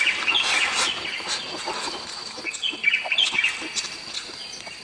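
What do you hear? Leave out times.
Close-miked chewing and lip smacking as a person eats cured pork, with a few sharp clicks.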